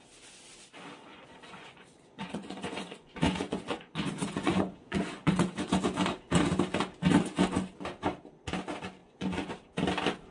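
Quick, uneven knocking and clattering of kitchen utensils on a work surface, starting about two and a half seconds in after a quieter stretch.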